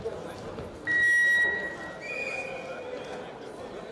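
A loud, steady high-pitched signal tone about a second in, held for about half a second and ringing on in the hall. A fainter, slightly higher tone follows about a second later, over crowd chatter.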